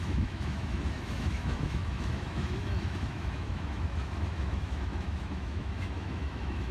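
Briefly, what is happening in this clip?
A train rolling past: a steady low rumble with wheels clacking rhythmically over rail joints.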